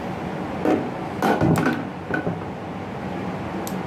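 Handling of a stainless steel automatic soap dispenser's plastic cap and body: a few sharp clicks and knocks, the loudest cluster about one and a half seconds in.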